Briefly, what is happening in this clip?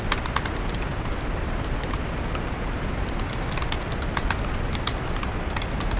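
Computer keyboard being typed on: faint, irregular key clicks in quick runs separated by short pauses.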